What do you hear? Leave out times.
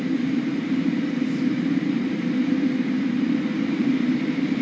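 Steady low rumbling noise with a faint steady hum, played as the installation's audio track.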